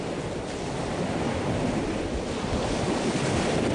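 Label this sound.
ocean waves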